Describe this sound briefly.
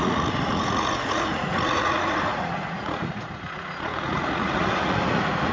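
Kubota M6040SU tractor's diesel engine running under load while pulling a disc plough through dry field soil, with frequent knocks and rattles from the working implement.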